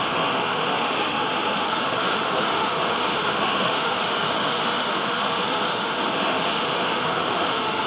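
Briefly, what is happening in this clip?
Handheld blowtorch flame hissing steadily, its flame played on a padlock to melt it open.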